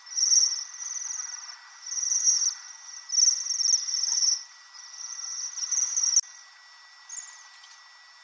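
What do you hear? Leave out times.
Waxwings calling, Bohemian waxwings among them.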